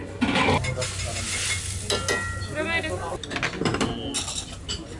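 Food sizzling and frying in a hot iron wok, with clinks and knocks of metal utensils and pans over a steady low hum.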